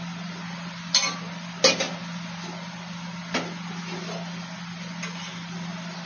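A metal kitchen utensil clinking against a steel cooking pot: two sharp knocks about a second in, less than a second apart, then two fainter taps later. A steady low hum runs underneath.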